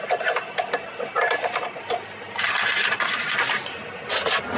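A thin metal tool scraping and clicking inside an electric motor's end bearing housing, digging out the old grease so that the bearing can be repacked. The sound comes as irregular clusters of small clicks and scrapes, with short pauses about two seconds in and again near the end.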